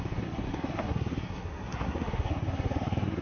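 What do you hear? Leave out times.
Motorcycle and road-traffic engines running steadily.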